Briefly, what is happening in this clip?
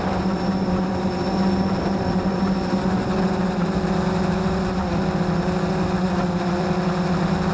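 Blade 350 QX2 quadcopter's four brushless motors and propellers buzzing steadily in flight, heard from the camera on board the drone.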